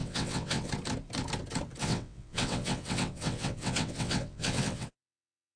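Typewriter keys clacking in rapid succession, with a brief pause about halfway through. The typing stops suddenly a little after four and a half seconds in.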